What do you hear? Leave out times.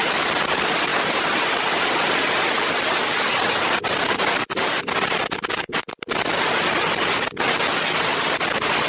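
Nitromethane-fuelled funny car's supercharged V8 running during a pit warm-up. It comes through as a harsh, distorted crackle that cuts out briefly again and again.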